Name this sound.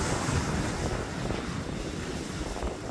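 ocean waves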